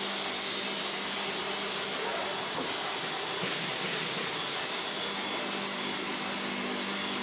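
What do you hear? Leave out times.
Electric agitator motor of a lab-scale stainless-steel process kettle running steadily, with a constant hum, as it turns the paddle through a hot yellow mixture.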